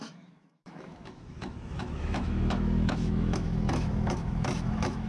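Knife blades chopping shawarma meat on a stainless-steel tray, starting about half a second in: a quick, steady rhythm of sharp metal clacks, about four a second, over a low steady rumble.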